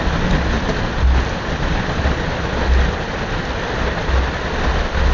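Steady rain falling in a thunderstorm, an even hiss, with several brief low thumps at irregular spacing.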